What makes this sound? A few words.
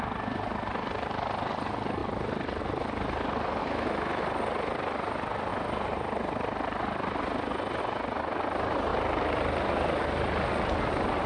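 helicopter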